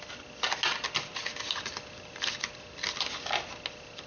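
HDPE hockey helmet half shell being handled and flexed in the hands: scattered light clicks, taps and brief rubbing of hard plastic, the sharpest click about a second in.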